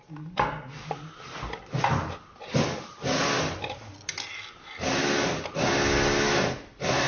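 Electric screwdriver with a long bit running in four or five short runs, backing out the screws that hold the power-supply plate inside a moving-head light. A few sharp metal clicks come before the runs start.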